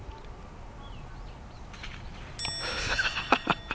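Low wind rumble on the microphone, then from about two and a half seconds in a bright bell-like ringing with a few sharp clicks, fading just before the end.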